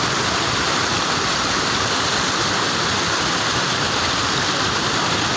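Water pouring steadily over a low concrete weir, an even, unbroken rush of falling water.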